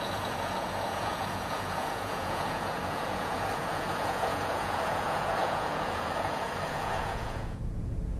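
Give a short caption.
Street-cleaning truck working.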